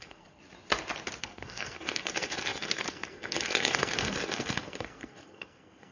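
Plastic gulab jamun mix pouch crinkling as it is picked up and handled, with a sharp click about a second in and crackling that is loudest in the middle and fades near the end.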